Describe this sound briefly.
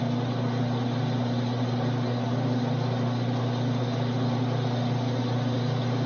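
Grizzly G9972Z benchtop lathe running steadily with a strong, even hum while its tool takes a facing cut across a 6061 aluminum disc.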